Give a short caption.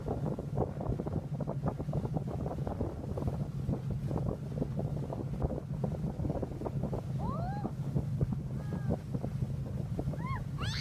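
Motorboat engine drone with heavy wind buffeting on the microphone.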